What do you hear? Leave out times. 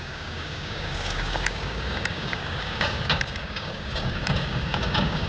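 Articulated grain lorry with a tipper trailer driving across a stubble field, its diesel engine rumble growing louder as it comes closer, with the trailer clattering and rattling over the rough ground.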